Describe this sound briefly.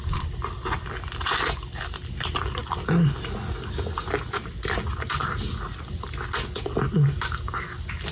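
Close-miked chewing and biting into chicken wings: wet mouth clicks, smacks and crunchy bites, coming irregularly and repeatedly.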